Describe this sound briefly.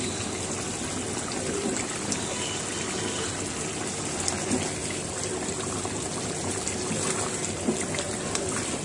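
Meat curry boiling in an open karahi, a steady bubbling and sputtering, with a few light clicks of a plastic spatula stirring against the pan.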